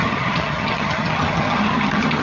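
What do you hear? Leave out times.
00-gauge model trains running on the layout, a steady mechanical running sound.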